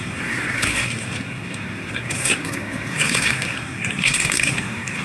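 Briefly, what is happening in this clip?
Water poured from a plastic mug onto the soil of potted plants, splashing and dripping in short, irregular spurts.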